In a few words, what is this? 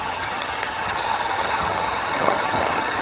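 ambient noise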